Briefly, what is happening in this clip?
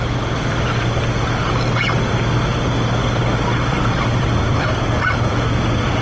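A steady low machine hum with a light hiss, and a few faint short chirps over it.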